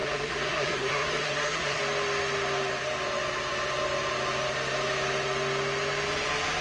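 Rebuilt 4.6-litre SOHC V8 of a Mercury Grand Marquis running under load on a roller chassis dyno, with a loud steady whir from the drive wheels and rollers. The engine note holds fairly steady, dips a little midway, then starts to rise near the end as the final pull begins.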